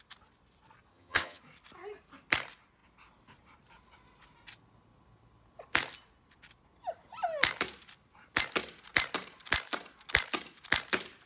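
Sig Sauer M17 CO2 .177 pellet pistol firing with blowback: three spaced shots, then a rapid string of about eight shots near the end. A dog gives a short falling whine just before the string; she is upset by the noise.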